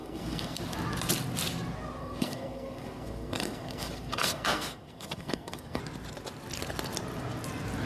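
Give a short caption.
Glitter slime pressed and squished by hands, with a clear plastic cup pushed down into it, giving scattered sharp pops and crackles.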